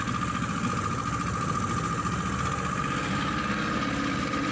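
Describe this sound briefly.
Yamaha Enduro two-stroke outboard motors running steadily, driving the boat along with a constant engine note.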